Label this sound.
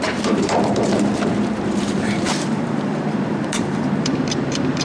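clock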